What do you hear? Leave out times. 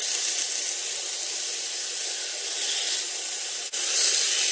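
Homemade belt sander grinding steel: a steady, hissing grind of the abrasive belt against the metal edge over the machine's faint hum. The level jumps abruptly several times.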